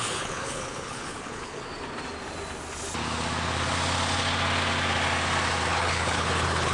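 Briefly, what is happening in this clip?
Heavy 6x6 off-road trial trucks' diesel engines revving hard and labouring under load, the engine note rising and falling.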